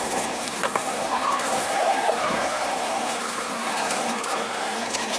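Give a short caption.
A rag rubbing and wiping the aluminium housing of a vintage belt sander, with scattered sharp clicks and knocks as the tool is handled, over a steady hum.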